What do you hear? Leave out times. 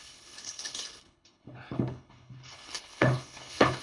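Old glued emery paper being peeled off a metal grinding disc.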